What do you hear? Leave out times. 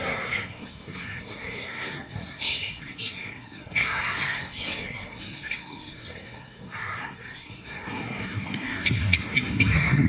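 Birds chirping and calling in open farmland, with many short chirps and a few quick trills. Low gusts of wind noise come and go.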